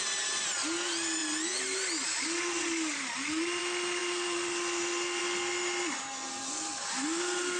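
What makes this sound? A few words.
RC model motor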